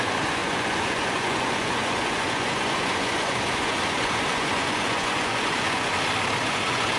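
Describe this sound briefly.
Parked semi trucks' diesel engines idling, a steady continuous drone.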